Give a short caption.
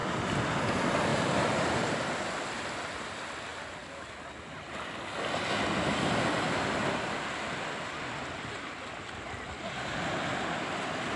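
Small North Sea waves washing in and out over a thick bed of cockle and razor shells.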